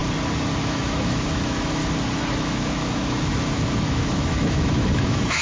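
A small engine running steadily, with a constant hum, over a loud even hiss. A short burst of sharper hiss comes near the end.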